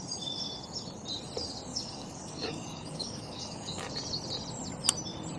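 Outdoor birdsong: many birds chirping and trilling in high notes over a low background hum of the countryside, with one sharp click about five seconds in.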